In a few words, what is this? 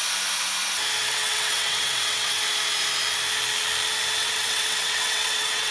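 electric drill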